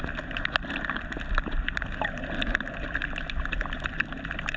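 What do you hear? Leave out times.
Underwater reef ambience picked up by a camera: a steady hiss with a dense crackle of clicks.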